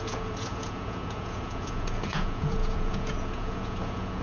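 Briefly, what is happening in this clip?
Glossy trading cards being handled in the hands, with a few light taps.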